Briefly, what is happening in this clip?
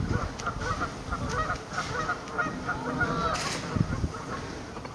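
A flock of waterfowl calling, with many short calls overlapping one another.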